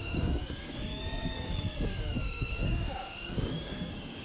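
Electric fishing reel motor whining as it winds line in, its high pitch slowly rising and falling as the load changes, over a low rumble.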